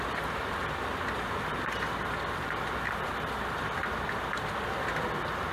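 Steady rain hiss with scattered single drops tapping sharply on a window pane, several distinct ticks over the even wash.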